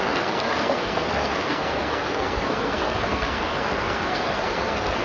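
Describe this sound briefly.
Shallow river water flowing over stones: a steady rush.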